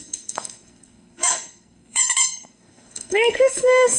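A dog's plush squirrel squeaky toy squeaking as the dog bites and shakes it: several short, high squeaks, two in quick succession in the middle.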